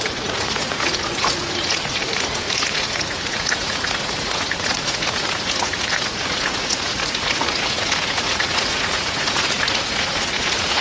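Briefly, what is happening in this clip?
Light rain falling faintly and steadily on a moss-covered stone wall, with many small drops ticking and dripping from the stones.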